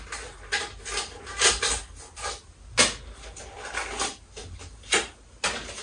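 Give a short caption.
Rolled paper calendar being handled and unrolled.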